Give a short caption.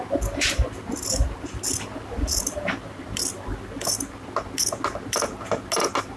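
Large tailor's shears snipping through cotton blouse fabric.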